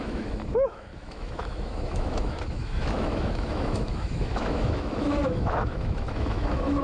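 Wind buffeting the microphone and an electric mountain bike's tyres rolling and rattling over a dirt-and-gravel trail. A brief squeak rises and falls in pitch about half a second in.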